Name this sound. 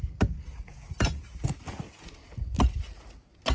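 digging bar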